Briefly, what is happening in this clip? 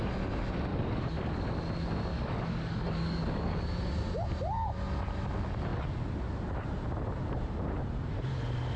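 Kawasaki Z900's inline-four engine running steadily at road speed, heard from the bike with wind rushing over the microphone.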